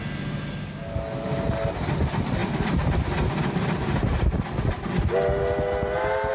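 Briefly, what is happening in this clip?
A steady hum gives way to a train's clattering rumble.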